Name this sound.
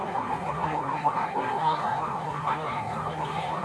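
siren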